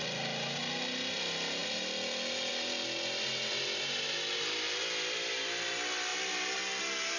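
Supercharged engine of a super modified four-wheel-drive pulling truck running at full throttle under load as it drags the sled. The pitch climbs slowly and steadily as the truck gains speed down the track.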